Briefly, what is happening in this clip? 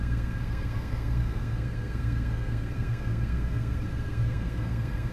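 Opened hard drive spinning its platter while the read/write head grazes over a scratch cut into the platter, a steady buzzing with a constant high whine above it. The drive cannot read the damaged platter and keeps retrying, with the head at risk of a crash.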